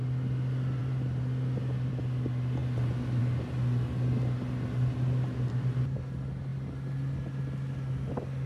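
Jeep Wrangler LJ's 4.0-litre inline-six engine running with a steady drone as it drives along a dirt road, with uneven knocks and rattles from the rough track around the middle.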